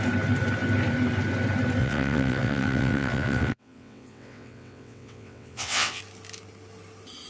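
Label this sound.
cooking pan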